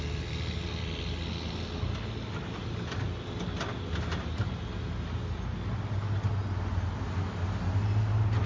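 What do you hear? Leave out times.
Caterpillar hydraulic excavator's diesel engine running as it digs and loads soil.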